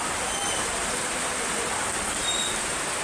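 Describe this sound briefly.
Steady hiss of background noise with no distinct event in it, only a few faint small ticks.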